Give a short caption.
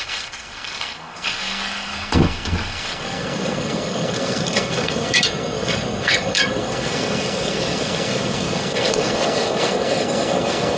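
Metal tongs scraping and clinking on a cast-iron pot-lid griddle as oil is rubbed into it with a paper towel to season it, over the steady hiss of a portable gas burner. A handful of sharp clinks stand out, a few of them ringing briefly.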